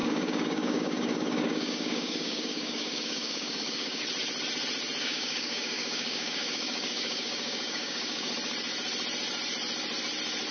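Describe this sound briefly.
Homemade circular saw bench driven by a single-cylinder diesel engine (dompeng), running continuously as a long timber is ripped lengthwise through the blade.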